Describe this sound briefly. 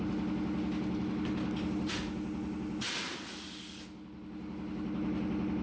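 Compressed-air machinery in a plastic bottle blowing plant running with a steady mechanical hum.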